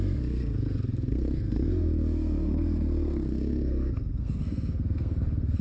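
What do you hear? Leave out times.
KTM dirt bike engine running under way, its revs rising and falling constantly as the bike is ridden over a rough, rutted trail.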